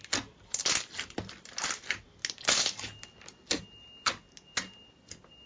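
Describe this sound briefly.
Hands pressing and squeezing slime, with many sticky pops and crackles as trapped air pops out.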